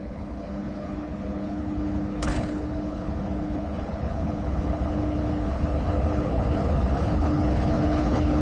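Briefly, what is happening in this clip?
A class 162 electric locomotive pulls a passenger train slowly along the platform with a steady electrical hum.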